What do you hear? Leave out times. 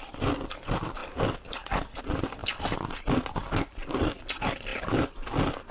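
Close-miked crunching and chewing of ice, a dense run of crackles and cracks, with a metal spoon scraping in the bowl.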